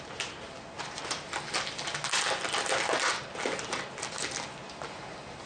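A 2008-09 Upper Deck Series 1 hockey card pack being opened by hand: the wrapper crinkles in a run of sharp rustles, busiest in the middle, with light clicks of the cards being handled.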